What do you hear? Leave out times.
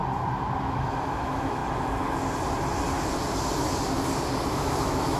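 Interior running noise of a C751B metro train in motion: a steady rumble of wheels on rail with an electric motor whine, heard inside the carriage.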